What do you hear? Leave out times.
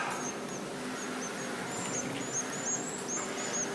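Goldfinch nestlings (Iberian parva race) begging as the parent feeds them: a rapid, faint stream of very high, thin cheeps.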